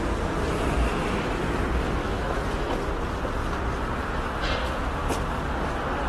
Rijeka, Croatia - Book Caffe Living Room 2
January 2017